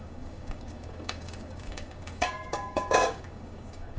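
Enamelled graniteware canner lid put onto the pot of the boiling water bath canner. A few light knocks come first, then two ringing metal clangs well under a second apart near the end as the lid settles on the rim; the second clang is the louder.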